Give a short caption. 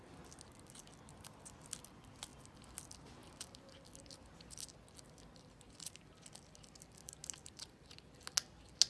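Kitten chewing and gnawing a piece of meat, with sharp wet clicks and crunches from its teeth.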